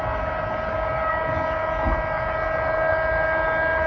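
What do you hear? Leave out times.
Stepper motor in a 3D-printed robot arm's fourth joint, driven by a TB6600 stepper driver and turning the joint at a steady speed. It gives a steady whine of one pitch with overtones.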